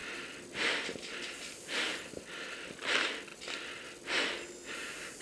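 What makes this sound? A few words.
breathing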